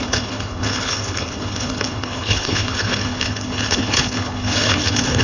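Plastic courier mailer bag crinkling and crackling as it is cut and torn open by hand, with one sharp click a little after three and a half seconds in.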